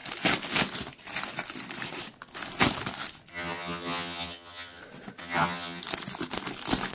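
A heavily taped parcel's packaging being crinkled and torn at by hand, in irregular rustling, crackling strokes with a louder tearing bout near the end.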